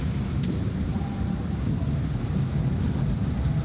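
Tunnel car wash machinery heard from inside the car's cabin: a loud, steady low rumble.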